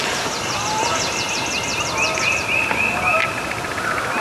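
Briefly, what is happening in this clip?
Wild turkey gobbler gobbling several times, with other birds singing repeated high trills throughout.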